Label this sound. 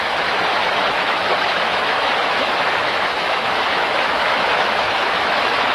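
water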